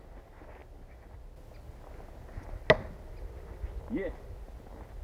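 A single sharp knock of steel on wood about three seconds in, from the heavy throwing knife being handled at the wooden log target.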